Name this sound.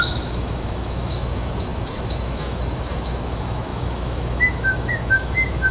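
birds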